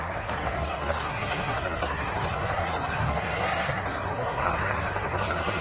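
Steady outdoor background noise with a fluttering low rumble.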